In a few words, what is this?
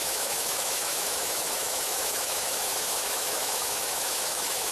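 rain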